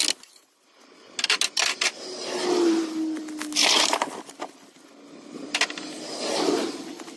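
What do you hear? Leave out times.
Scattered knocks, clatters and scrapes of old wooden boards and debris being handled and moved, with a few louder rustling scrapes.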